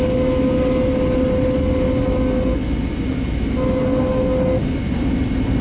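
Steady mechanical rumble with a steady whine over it that sounds for about three seconds, stops, and comes back for about a second near the end.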